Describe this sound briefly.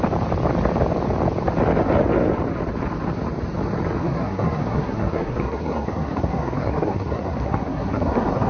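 Wind buffeting the microphone on a moving boat, a steady rumbling noise with the boat's motor and water running underneath.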